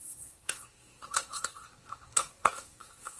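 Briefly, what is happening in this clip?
A screwdriver driving a screw back into an opened septic-tank air blower: faint, irregular light clicks and ticks of metal on metal.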